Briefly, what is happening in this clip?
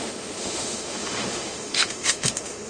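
Crunching crackles and sharp clicks as an ice-fishing rod is handled at the hole's rim of crushed ice, coming in four short clusters with quiet between them.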